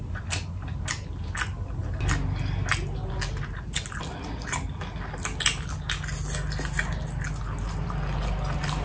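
A person biting into and chewing steamed squid, with many small irregular wet clicks of the mouth and food.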